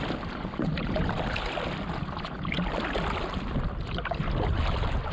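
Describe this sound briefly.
Stand-up paddleboard paddle strokes.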